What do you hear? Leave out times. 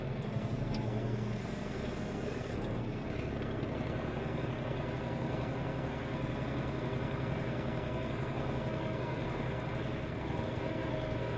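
John Deere 790 compact tractor's three-cylinder diesel engine running steadily while working the front loader, heard from the operator's seat.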